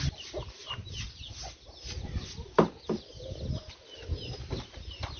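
Chickens clucking with small chick-like peeps, over short scraping strokes of a broom scrubbing the coop floor, and a couple of sharp knocks near the middle.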